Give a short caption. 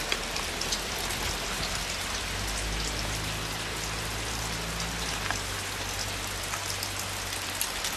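Steady rain falling and tapping on nearby surfaces.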